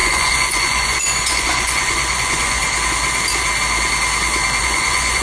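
KitchenAid Artisan stand mixer running steadily with a steady motor whine as it whips a royal-icing glaze of meringue powder, powdered sugar and a little water.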